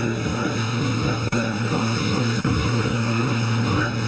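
Military truck engine running with a loud, steady rumble, the truck carrying a multiple rocket launcher, with faint voices in the background.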